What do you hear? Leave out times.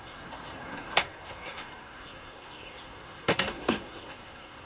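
Clicks and knocks from the wooden back panel of a Dynatron Atlantis radio cabinet being unclipped, lifted off and set down on the bench.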